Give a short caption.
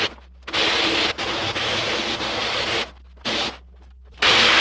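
Handheld random-orbit sander with dust extraction sanding the epoxy-and-fiberglass interior of a wooden kayak hull: a steady hiss with a faint motor hum.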